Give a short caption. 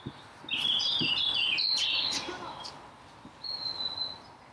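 A songbird chirping and twittering in short high phrases.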